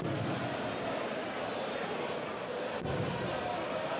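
Two steel-tip darts thudding into a Unicorn bristle dartboard, one shortly after the start and another about three seconds in, over the steady murmur of an arena crowd.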